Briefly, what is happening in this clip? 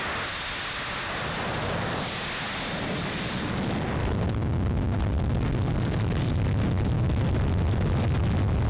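Dassault Rafale fighter's twin Snecma M88 jet engines at takeoff power on the takeoff run.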